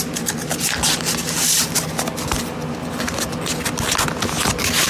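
A sheet of lined notebook paper being folded and creased by hand: scattered crinkles and rustles with sharp little paper clicks, and a couple of brief swishes.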